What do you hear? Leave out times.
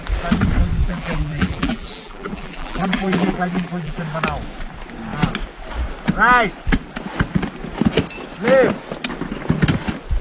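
Ice axes and crampon front points striking a glacier ice wall: irregular sharp knocks and scrapes.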